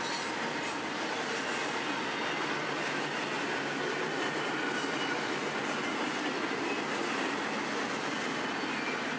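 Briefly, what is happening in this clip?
Double-stack container train passing close by: the steady rolling noise of steel wheels on rail as the well cars go past, with faint high squeals from the wheels now and then.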